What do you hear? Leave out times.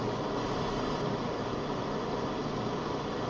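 Steady low hiss of room tone and microphone noise, with no sweep tone audible.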